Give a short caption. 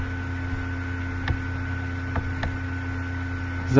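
Steady electrical mains hum on the recording.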